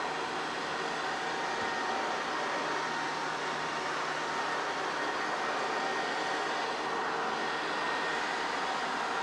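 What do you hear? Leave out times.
Vacuum cleaner running steadily: an even rush of air with a constant motor whine.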